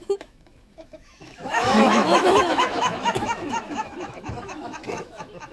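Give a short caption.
Audience laughing.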